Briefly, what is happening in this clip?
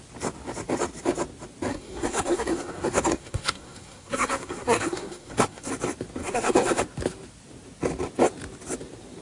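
Steel medium italic nib of a Conid Bulkfiller Regular fountain pen writing on notebook paper: faint scratching in runs of short strokes, with brief pauses between words.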